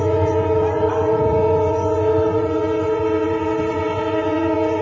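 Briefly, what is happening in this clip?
WDP4 diesel locomotive's horn sounding one long steady blast as the train approaches, over the low rumble of the train.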